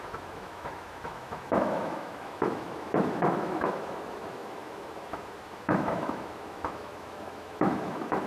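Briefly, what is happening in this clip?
Distant aerial firework shells bursting: a long string of sharp booms at irregular intervals, some in quick clusters, each trailing off in a short echo.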